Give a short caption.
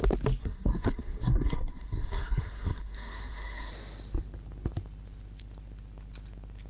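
Handling noise from a headset with a boom microphone being put on and adjusted.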